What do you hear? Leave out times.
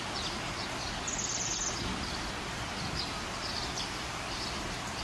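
Light rain falling, a steady even hiss, with short high chirps scattered through.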